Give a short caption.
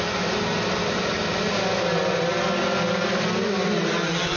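A pack of 116 cc two-stroke underbone racing motorcycles running together, several engines revving at once in overlapping rising and falling tones.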